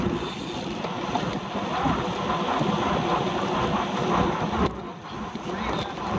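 Wind buffeting the microphone of a handlebar-mounted camera on a road bike moving at race speed: a loud, steady rushing rumble that eases briefly about five seconds in.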